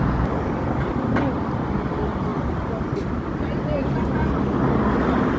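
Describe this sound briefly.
Steady city traffic noise, the rumble of cars passing on the street, with faint, indistinct voices of passersby mixed in.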